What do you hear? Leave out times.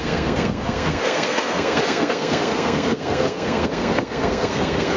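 Deccan Queen express train's wheels running on the rails and across the points, loud clattering with squealing.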